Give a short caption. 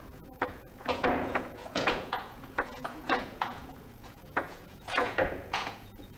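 Table tennis rally: a celluloid ball clicking off the rubber bats and bouncing on the table, irregular sharp ticks, some in quick pairs, over a steady hall background.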